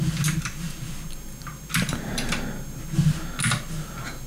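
Computer keyboard and mouse clicks: a few short, sharp clicks about a second apart.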